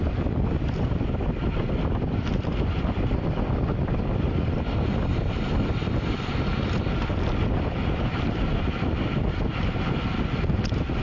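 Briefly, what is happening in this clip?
Steady, loud wind rushing over the microphone of a camera riding along on a road bike at race speed.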